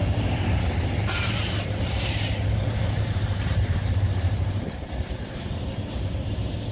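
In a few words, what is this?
passenger train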